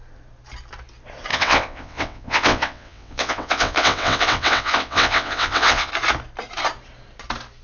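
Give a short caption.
Baked tofu cubes being scraped off a baking pan.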